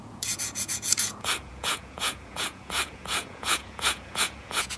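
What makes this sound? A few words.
rubbing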